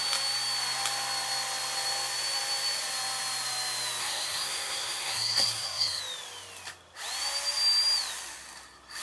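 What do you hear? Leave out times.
Cordless electric saw cutting tree limbs: a high motor whine that sags in pitch as the blade bites into the wood.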